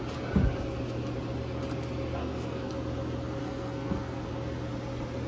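Steady fan-like whir over a low electrical hum from an inverter driving an electric heater load, drawing about 31 amps from the battery during a 0.2C discharge capacity test. One short low thump about half a second in.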